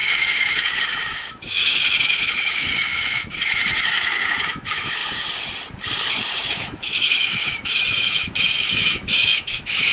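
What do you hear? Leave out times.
Wood lathe turning a workpiece while a cutting tool works the spinning wood, making a high squealing whine that slowly shifts in pitch and keeps breaking off briefly.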